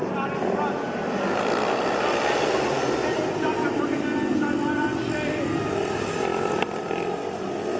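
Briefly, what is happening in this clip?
Several 500cc single-cylinder speedway bike engines racing around a dirt oval, their pitch rising and falling as the riders lap and slide the turns.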